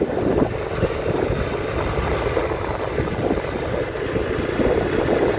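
Wind buffeting a phone's microphone: a steady low rumble with a faint hiss above it.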